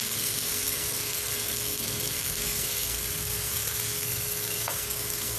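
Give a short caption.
Chopped garlic sizzling in hot oil in a frying pan, stirred with a wooden spatula that clicks and scrapes against the pan.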